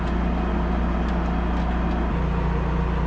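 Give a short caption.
An engine or motor running steadily with a low, even drone.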